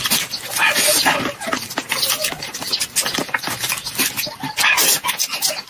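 Close-up eating sounds: meat being sucked and gnawed off a red-braised alligator jawbone, with many small wet clicks and smacks and a few short louder mouth noises.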